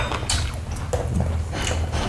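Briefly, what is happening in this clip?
Eating at a table: chopsticks and a metal spoon clicking against dishes and bowls in scattered sharp clicks, over a steady low hum.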